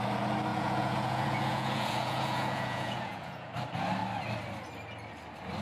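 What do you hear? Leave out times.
T-72M4 CZ tank's Perkins V12 diesel engine running loud and steady as the tank drives past.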